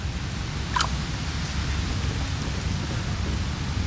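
Steady natural background noise of a mangrove swamp, a low rumble under an even hiss, with one short sharp click about a second in.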